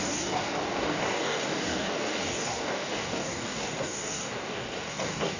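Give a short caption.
Kintetsu 2430-series electric train pulling out and accelerating past. Its motor hum climbs in pitch in steps, the wheels clack over the rail joints at a quickening rate, and hissing squeals come and go.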